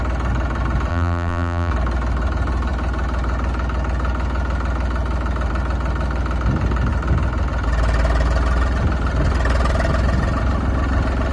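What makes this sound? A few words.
tractor engine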